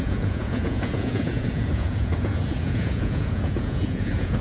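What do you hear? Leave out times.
Railroad cars rolling steadily past: a continuous low rumble with wheels clicking over the rail joints.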